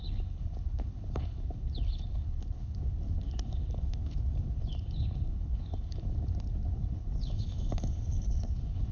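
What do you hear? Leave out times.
Log campfire crackling.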